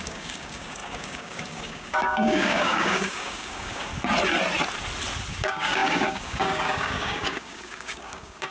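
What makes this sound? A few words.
spatula stirring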